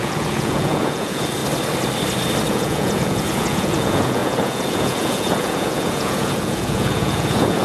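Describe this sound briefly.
AgustaWestland AW101 Merlin helicopter, a three-turbine-engine machine, running with its engine and rotor noise steady throughout and a thin high whine held over it.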